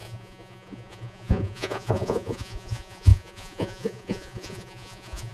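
A spatula scraping and stirring through raw, chili-dressed small squid in a stainless steel bowl. It starts about one and a half seconds in, with irregular wet scrapes and a couple of knocks against the bowl. A steady low electrical hum runs underneath.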